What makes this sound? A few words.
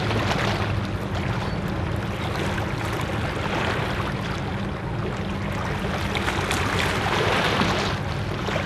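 boat engine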